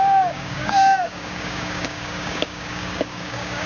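Two short shouted calls from players on the pitch about a second apart, each one brief, rising-then-falling tone. Steady rain hiss with a low hum runs underneath, and a few faint taps come later.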